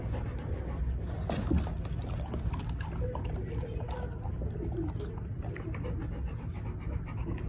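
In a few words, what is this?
dog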